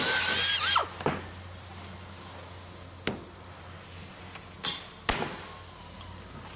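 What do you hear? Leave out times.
Power drill running with a high whine, its pitch dipping and wavering as it works into the material.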